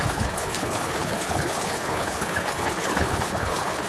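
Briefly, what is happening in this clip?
Heavy rain pelting down on a paved patio: a steady hiss with the fine patter of drops striking wet paving slabs.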